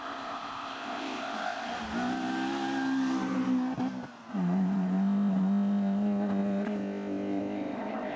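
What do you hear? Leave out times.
Honda B16 1.6-litre VTEC four-cylinder engine in an MG ZR rally car, driven hard.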